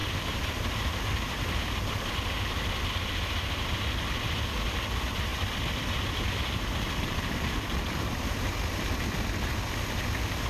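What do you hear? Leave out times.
Freefall wind rushing over the camera's microphone.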